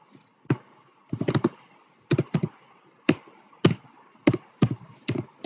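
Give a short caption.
Typing on a computer keyboard.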